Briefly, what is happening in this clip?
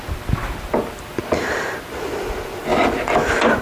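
Hand router plane shaving the bottom of a lap-joint recess in poplar: a run of short, irregular scraping strokes with a few light knocks of the tool on the wood.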